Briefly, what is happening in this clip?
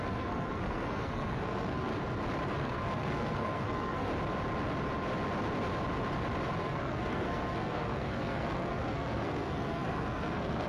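A Honda Shadow V-twin motorcycle ridden at a steady cruising speed. The engine runs under loud, steady wind and road noise on a bike-mounted microphone, with a faint steady whine throughout.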